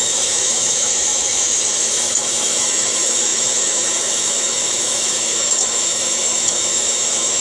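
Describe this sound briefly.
Electric hand mixer running at a steady speed, its beaters whipping egg whites into a stiff foam in a stainless steel bowl.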